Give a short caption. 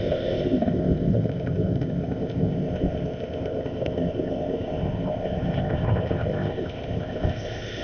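Underwater ambience heard through a camera's dive housing: a steady low rumble of water, with faint wavering whines like a distant boat engine heard through the water.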